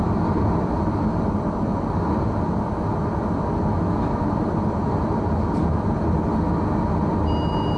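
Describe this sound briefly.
Steady rumble of a RegioPanter electric multiple unit running at about 100 km/h, heard from inside the driver's cab: wheels on rail and running gear.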